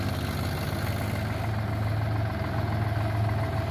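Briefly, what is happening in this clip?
Sonalika tractor's diesel engine running under load.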